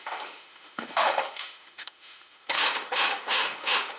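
Metal clicking and rattling from a kerosene heater's controls and wire guard as a hand works them to light it, a few knocks about a second in, then a quick run of clicks about four a second.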